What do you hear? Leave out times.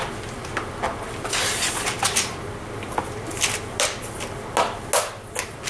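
Hands handling small craft supplies on a table: a scattered series of sharp clicks and taps of small hard objects, with a few longer rustling stretches.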